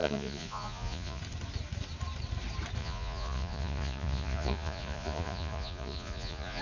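Chickens chirping and clucking in the background: a run of short, high, falling peeps repeating a few times a second, over a low rumble.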